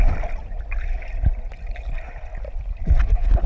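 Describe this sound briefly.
Bubbles churning and gurgling underwater after a swimmer plunges into a river, heard muffled through an underwater camera. The sound starts and stops abruptly.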